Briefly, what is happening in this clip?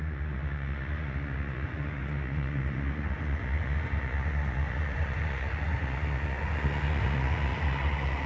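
BNSF GE Dash 9-44CW diesel locomotives at the head of an approaching freight train: a deep engine rumble that grows steadily louder as the train draws near.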